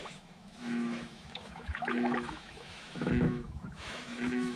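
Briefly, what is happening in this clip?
Frogs calling across the water.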